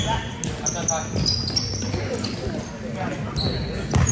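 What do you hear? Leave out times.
Basketball game in an echoing gym: a ball bouncing on the hard court floor and scattered voices of players and onlookers.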